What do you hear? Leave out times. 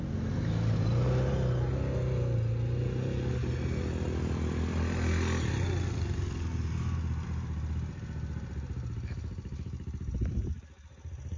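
Side-by-side utility vehicle's engine running while under way, its note rising and falling with the throttle.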